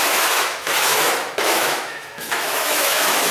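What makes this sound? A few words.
floor scraping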